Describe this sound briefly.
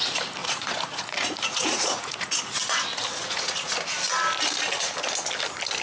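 Airedale Terrier eating from a stainless steel bowl: a continual irregular clatter of food and muzzle clinking against the metal.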